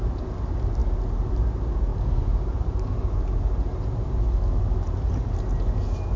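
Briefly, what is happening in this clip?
Steady low rumble of a loaded inland container barge passing close by under power.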